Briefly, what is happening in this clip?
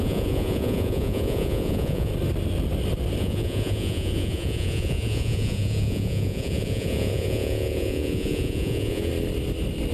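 Motorcycle engine heard from on board while riding, its pitch climbing again and again and dropping back between climbs as it accelerates through the gears, over a steady rumble of wind and road noise.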